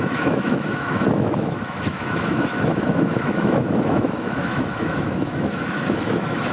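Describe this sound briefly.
Deutz-Fahr 6155 tractor working a power harrow: the diesel engine runs steadily under load, its level wavering gently.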